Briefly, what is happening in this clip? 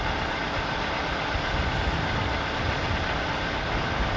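Norfolk & Western Class A No. 1218, a 2-6-6-4 articulated steam locomotive, standing with a steady hiss of steam over an uneven low rumble.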